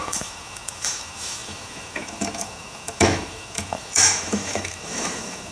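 A few faint, sharp clicks spaced irregularly as stripped copper wires are handled and clamped into lever-style Wago wire connectors.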